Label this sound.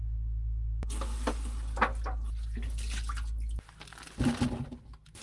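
water tap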